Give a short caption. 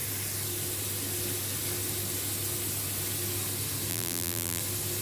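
Chopped white onion sizzling in hot oil in a metal frying pan: a steady hiss.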